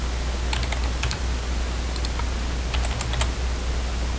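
Computer keyboard keys tapped in two short runs of clicks, about a second in and again about three seconds in, over a steady low hum.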